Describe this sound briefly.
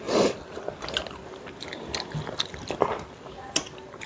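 Close-up chewing and biting of people eating rice and egg bhurji by hand, irregular wet smacks and crunches. A faint steady hum runs underneath.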